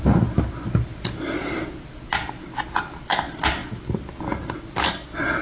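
Small Phillips screwdriver tightening the bottom-cover screws of a laptop: faint, irregular clicks and ticks of the bit working in the small screws.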